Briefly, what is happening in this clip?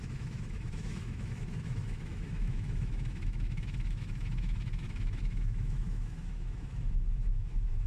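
Automatic car wash heard from inside the car: water jets spraying and rotating brushes sweeping over the windshield, over a loud steady rumble of the wash machinery.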